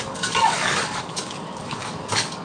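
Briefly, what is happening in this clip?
Metal spoon stirring a wet marinade of mutton, yogurt and fried onions in a metal pot, scraping and clinking against the pot, in two bouts.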